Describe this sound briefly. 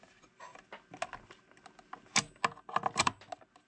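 Irregular clicks, knocks and rattles of hands handling the amplifier's wiring and connectors.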